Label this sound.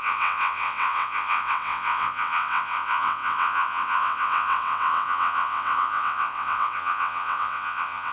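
model train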